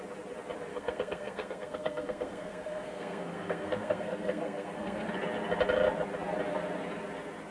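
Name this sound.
vehicle engine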